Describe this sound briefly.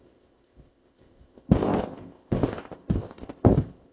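Repeated knocking and thumping as the roach packaging is tapped against a container to shake the nymphs out.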